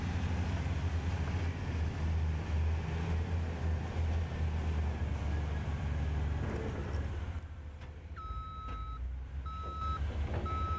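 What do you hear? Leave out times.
Heavy diesel engines of Cat 740 articulated dump trucks running as the loaded trucks drive over rough dirt.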